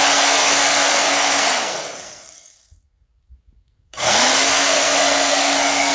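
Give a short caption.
InfinitiPRO by Conair 1875 W AC-motor hair dryer blowing, a steady motor hum under a loud rush of air.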